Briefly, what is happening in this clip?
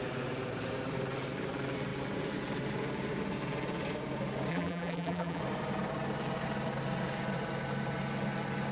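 Helicopter hovering overhead, its rotor and engine a steady low drone whose upper tones slowly bend up and down as it circles.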